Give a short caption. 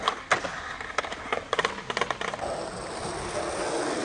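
Skateboard wheels rolling on asphalt, broken by many sharp clacks of the board popping and landing as tricks are tried over and over.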